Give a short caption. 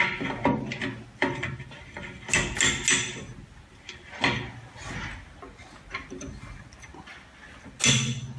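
Irregular clicking and knocking from the orange clamp handles on the door of an autoclave LCD bubble remover as they are turned and tightened one by one to lock the door shut. The clicks come in short clusters separated by brief pauses.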